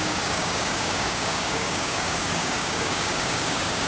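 Steady rush of water cascading down the walls of the World Trade Center Memorial's South Pool.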